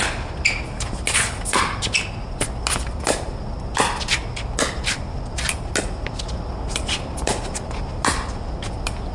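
Pickleball rally: paddles striking the hollow plastic ball back and forth, sharp pops roughly every second, with fainter ticks and shoe scuffs in between.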